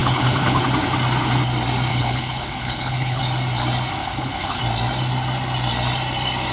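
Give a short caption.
Komatsu bulldozer's diesel engine running steadily.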